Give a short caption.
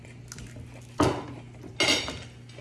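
Eating and tabletop handling noises: a few sharp clicks and crackles.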